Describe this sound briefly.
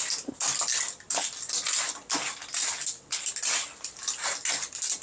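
Razor clams being stir-fried in a pan with a spatula: irregular clattering and scraping of shells against the pan over a high sizzle.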